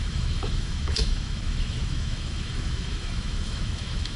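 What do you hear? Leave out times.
Scattered sharp clicks and taps of plastic and small metal parts as a new air-cleaner bracket is fitted by hand onto a Ryobi string trimmer's carburettor, over a steady low rumble.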